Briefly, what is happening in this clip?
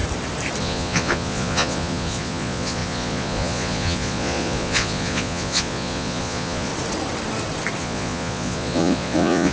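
Five-week-old Rottweiler puppies playing: a few faint, scattered clicks.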